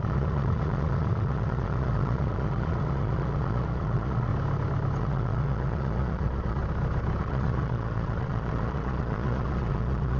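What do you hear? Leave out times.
Single piston engine and propeller of a Grob 115 running at low power after landing, a steady loud drone heard inside the cockpit.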